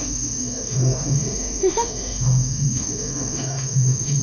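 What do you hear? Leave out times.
Crickets chirping in a steady, high trill, with scattered small knocks and clatters on top.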